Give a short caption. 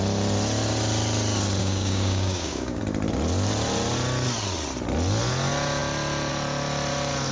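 ECHO PAS2620 two-stroke power head driving an articulating hedge trimmer attachment, running mostly at high throttle while cutting. Several times the engine speed drops away and climbs back as the throttle is eased off and reopened.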